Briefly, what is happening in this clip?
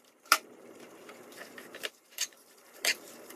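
Scattered light clicks and taps.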